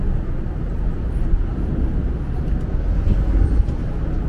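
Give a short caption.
Steady street traffic noise, heavy in low rumble.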